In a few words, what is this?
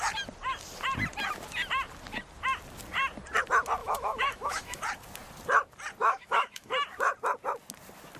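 dog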